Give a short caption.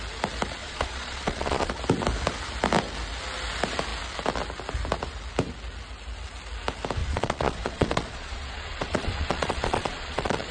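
Aerial fireworks display: a dense, continuous crackle of popping stars and shells, with irregular louder bangs among it.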